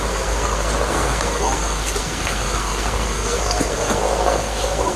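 Steady high insect trilling, with a few faint scattered clicks.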